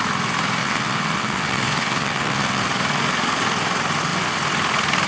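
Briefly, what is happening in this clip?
A CH-53E Super Stallion heavy-lift helicopter runs on the ground with its turbines and rotor turning, a loud steady rush of rotor and engine noise.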